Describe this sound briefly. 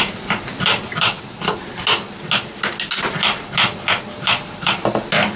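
A small knife chopping garlic finely on a wooden chopping board.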